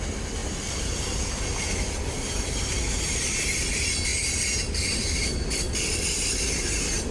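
Freight train rolling past behind diesel locomotives: a steady low rumble with a high squealing hiss of steel wheels on rail that builds from about one and a half seconds in.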